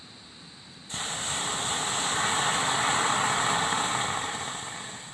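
Liquid poured into a hot wok, hissing and sizzling loudly as it hits the hot metal and flashes to steam. The hiss starts suddenly about a second in and slowly dies down near the end.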